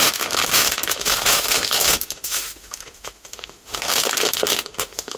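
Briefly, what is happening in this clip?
Crinkly plastic blind-bag packaging being handled and opened.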